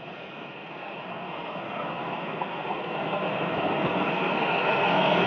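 Steam-hauled passenger carriages rolling past on the rails: a steady rushing rumble of wheels and bodies that grows steadily louder.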